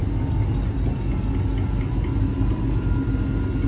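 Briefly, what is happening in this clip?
Steady low rumble of a gas-fired Andrews water heater with its burner lit. The rumbling comes from heavy scale in the tank, a sign of long-neglected service and maintenance.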